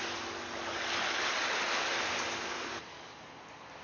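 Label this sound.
ocean waves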